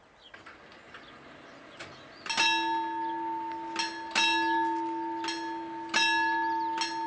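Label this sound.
level crossing bell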